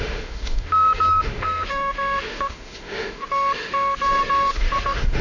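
Morse code beeping from a radio direction-finding receiver: a pitched tone keyed in dots and dashes as the receiver picks up a fox transmitter's call sign. The keying starts about half a second in, over low rumble from running.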